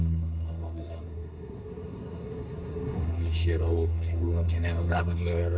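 Truck engine droning steadily inside the cab while driving, easing off about a second in and picking up again about three seconds in. A man's voice talks over it in the second half.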